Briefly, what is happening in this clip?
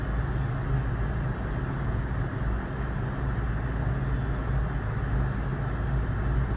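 Steady low hum and hiss of background room noise, unchanging throughout.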